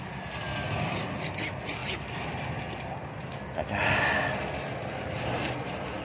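Motorbike engine running at low speed as it rides up close, a steady low drone with a brief louder rush about four seconds in.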